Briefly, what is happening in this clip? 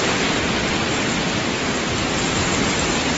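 A steady, even hiss of outdoor background noise, like light rain or wind, with faint scattered high ticks.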